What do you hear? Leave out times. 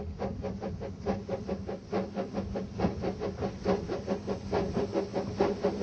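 Quarry Hunslet 0-4-0 saddle-tank steam locomotive working a train, its exhaust beats chuffing in a rapid, even rhythm that grows louder as it approaches and passes.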